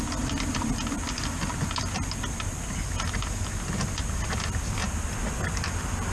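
Irregular small clicks and taps of hands fitting toggle switches and a switch plate into a Jeep Grand Cherokee's dash, over a steady low background rumble.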